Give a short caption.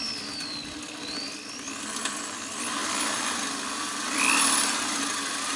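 Corded DeWalt electric drill boring 13/64-inch holes.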